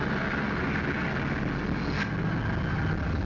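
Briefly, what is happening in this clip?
Steady din of a large concert crowd in an arena, with a low steady hum under it.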